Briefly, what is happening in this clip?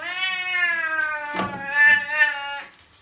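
Domestic cat giving three long, drawn-out meows while being bathed.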